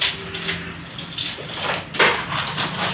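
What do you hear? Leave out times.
Paper sheets rustling and crinkling as rolled paper on a wall is handled and unrolled to uncover pictures.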